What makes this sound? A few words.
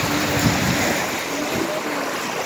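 waves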